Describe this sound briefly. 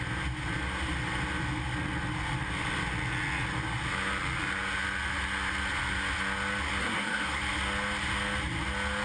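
ATV engine and wind noise over rough ground.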